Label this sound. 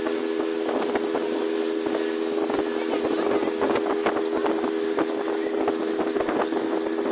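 outboard motor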